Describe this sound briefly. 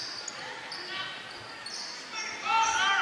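A basketball being dribbled on a hardwood gym floor, with sneakers squeaking and players and crowd calling out in a large, echoing gym.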